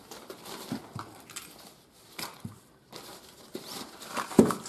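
Nylon stuff sack rustling and crinkling as small fishing gear is pushed into it and it is drawn shut, with scattered light clicks of the gear and one sharper knock about four and a half seconds in.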